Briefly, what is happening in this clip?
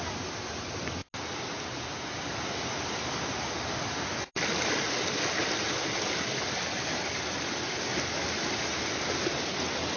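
Steady rush of a forest stream and small waterfall, an even hiss broken by three brief silent gaps where clips are joined.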